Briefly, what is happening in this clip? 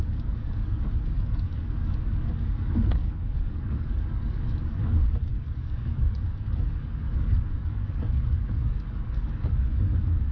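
Steady low rumble of a car driving at highway speed, heard inside the cabin: tyre and engine noise with a hiss of tyres on wet pavement.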